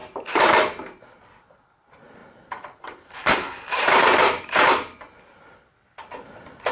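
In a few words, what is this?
impact driver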